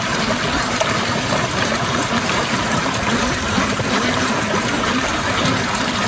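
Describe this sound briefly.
Water pouring from a fish pond's outlet pipe and splashing into a muddy pool below, a steady rushing flow. The outlet runs again after being cleared of a blockage.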